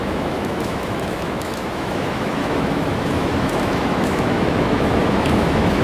燕子洞, Lüdao Township - In a large cave inside
In a large cave inside
Zoom H2n MS +XY
Taitung County, Taiwan, 31 October 2014, ~09:00